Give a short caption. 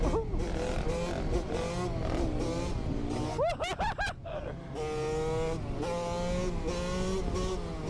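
KTM 65 SX single-cylinder two-stroke dirt bike engine, heard from the rider's seat, revving hard through the gears.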